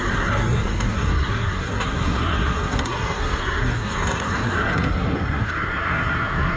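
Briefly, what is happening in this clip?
Wind rushing over the microphone and road rumble while riding a Dualtron electric scooter at speed, a steady rush throughout.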